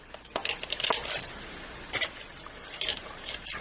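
Small, quick clicks and ticks of beads and metal findings knocking together on a plastic bead board as beading wire is threaded back through a crimp: a few clicks about a second in and another couple near three seconds.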